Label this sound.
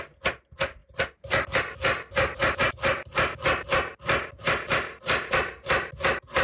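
knife chopping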